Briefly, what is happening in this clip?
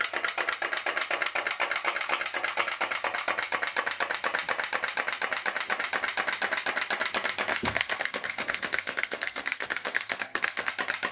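Tea-light-heated pop-pop boat steam engine running.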